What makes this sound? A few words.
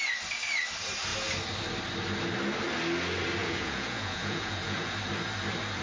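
car engine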